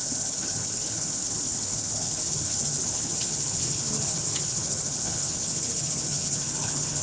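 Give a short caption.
Cicada chorus: a steady, high-pitched insect drone that holds at one level throughout, with a few brief clicks over it.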